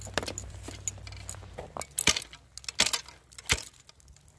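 Steel ice spud bar striking lake ice three times, sharp chopping hits about two-thirds of a second apart, after lighter clinks and crunches. Three solid hits without breaking through: the ice is solid here.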